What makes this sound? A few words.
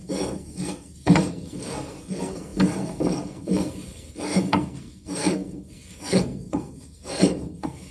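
file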